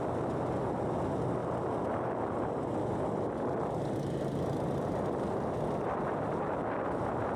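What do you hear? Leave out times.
Steady rush of wind on the microphone of a moving two-wheeler at road speed, with the machine's engine humming faintly underneath.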